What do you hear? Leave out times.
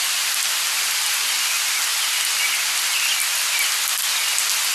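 Steady rain falling on rainforest foliage, with scattered sharp ticks of individual drops close by and faint chirps now and then.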